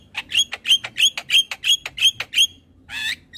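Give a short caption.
Javan myna calling.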